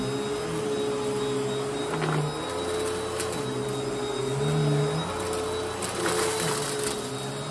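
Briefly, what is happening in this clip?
Bagless upright vacuum cleaner running on a shag rug: a steady motor whine, with a lower airflow tone that rises and falls with each push and pull stroke. Occasional sharp clicks and crunches come from debris being sucked up through the machine.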